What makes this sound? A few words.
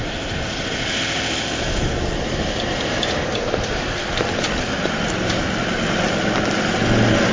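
vehicle engine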